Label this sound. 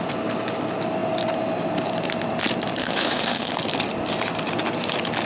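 card pack wrapper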